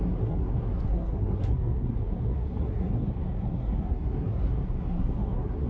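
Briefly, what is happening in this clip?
Steady low rumble of a car's tyres and engine at highway cruising speed, heard from inside the cabin.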